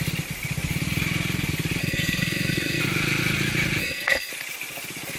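Motorcycle engine running at low revs, a faint, even low pulsing as the bike rolls slowly. About four seconds in there is a short click and the sound cuts off.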